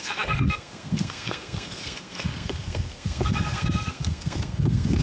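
Two quavering bleats from the grazing flock, one about half a second in and one near the middle. Between them, a slotted metal spatula scrapes and knocks against a metal tray of ash and embers as the ash is cleared off bread baking underneath, with a low thump just before the first bleat ends.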